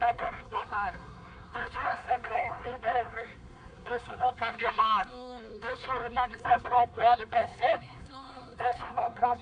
Torino Corso Regina Margherita, Torino TO, Italie - Turin - Prédicatrice
Turin - Italie
À l'entrée du marché - prédicatrices : "Give your life to Jesus Christ ! Do not die and go to hell !"